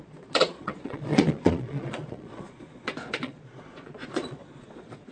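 Irregular light knocks, clicks and rustles as electrical wires capped with plastic wire nuts are pushed and tucked into a plastic electrical box.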